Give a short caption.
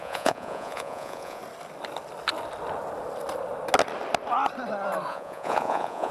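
Skateboard wheels rolling on smooth concrete, with several sharp clacks of the board striking the ground, pops and landings of tricks.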